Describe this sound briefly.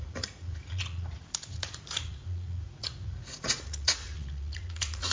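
Close-miked eating of seafood: steady wet chewing and mouth clicks.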